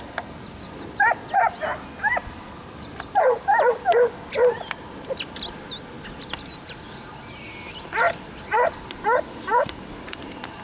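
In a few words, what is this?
dog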